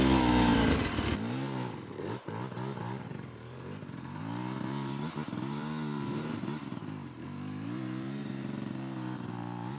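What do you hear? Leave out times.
Enduro dirt bike engine revving hard and unevenly, its pitch rising and falling again and again as the rider works the throttle over rough ground.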